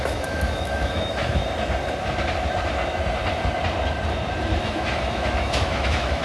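Queensland Rail New Generation Rollingstock (NGR) electric multiple unit approaching along the track, a steady hum and rail noise with a low rumble and scattered light clicks.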